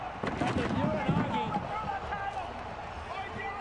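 Wrestling broadcast audio: a commentator talking over the action, with a few thuds of bodies landing. The sound cuts off abruptly just before the end.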